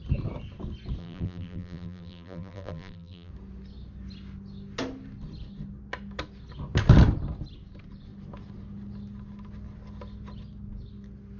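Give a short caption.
Hand tools and metal sewing-machine parts clicking and knocking while the machine is taken apart with Allen keys. A handful of separate knocks.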